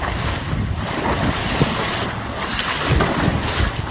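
Wind buffeting the microphone over the rush of sea water along the hull of a boat under way, a steady noisy wash with gusty low rumbles.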